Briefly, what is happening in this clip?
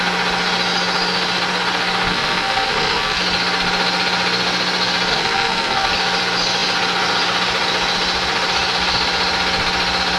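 Super 8 film projector running, a steady mechanical whir with a constant low hum that does not change.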